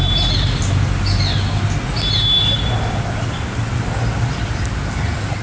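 A small bird chirping: short, falling calls repeated about once a second during the first half, over a low steady rumble.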